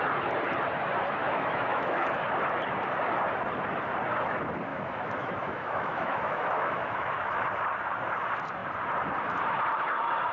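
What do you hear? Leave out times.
Jet noise from the Red Arrows' BAE Hawk T1 jets and their Adour turbofan engines as they fly their display: a continuous loud rushing.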